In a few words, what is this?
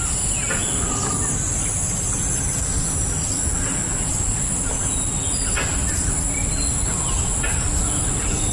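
insects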